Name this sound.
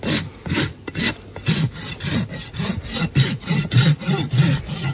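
hoof rasp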